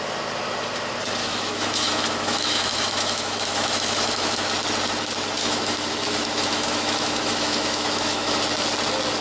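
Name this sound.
arc welding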